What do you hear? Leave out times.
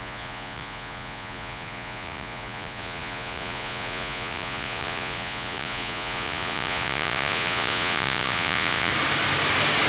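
Steady road traffic noise.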